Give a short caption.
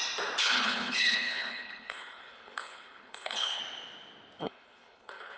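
Table tennis rallies: the ball clicking sharply off the players' bats and bouncing on the table in quick alternating strikes.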